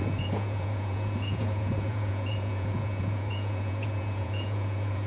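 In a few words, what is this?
pitching machine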